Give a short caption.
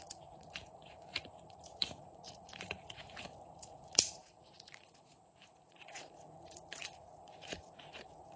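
Frozen glitter slime cubes crunching and crackling as fingers press them out of a silicone ice-cube tray and squeeze them.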